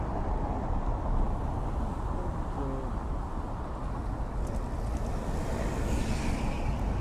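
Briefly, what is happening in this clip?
Road traffic passing on a cobbled city street.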